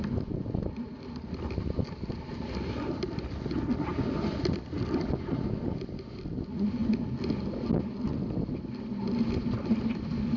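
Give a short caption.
Dog sled running over a packed snow trail: a steady scraping hiss of the runners on snow, broken by many small knocks and rattles of the sled.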